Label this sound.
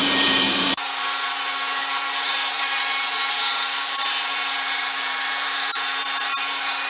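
table saw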